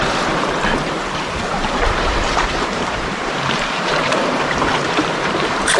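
Water splashing and lapping around a fishing kayak as a hooked bass thrashes at the surface beside it, with a louder splash near the end.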